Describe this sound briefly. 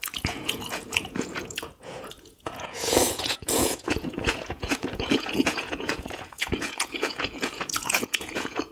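Close-miked chewing and crunching of a mouthful of beef bulgogi with crisp fresh napa-cabbage kimchi (geotjeori), many irregular wet crunches with a few short pauses between bites.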